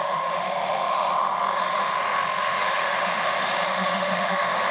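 Engines of a giant radio-controlled B-29 model bomber running in a steady, droning whine, growing slightly louder as the model comes in low.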